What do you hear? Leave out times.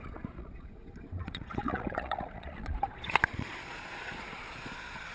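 Rushing water of a natural waterfall slide and stream.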